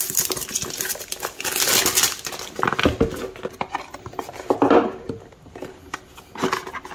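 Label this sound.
plastic wrap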